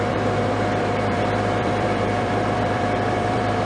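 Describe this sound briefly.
Liebherr LTM 1750-9.1 mobile crane's six-cylinder diesel crane engine running steadily while the crane works its boom, a constant low hum with several steady whining tones over it.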